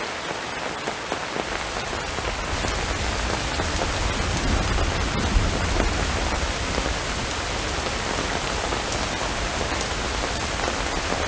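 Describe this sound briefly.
Steady, dense rainfall.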